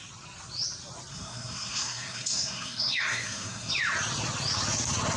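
Wild birds chirping: scattered short high chirps and two falling whistles about three and four seconds in, over a low background rumble.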